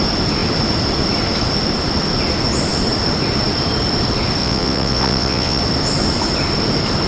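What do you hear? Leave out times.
Tropical cicadas shrilling in a steady, high-pitched continuous drone, with a few faint short chirps from other birds or insects.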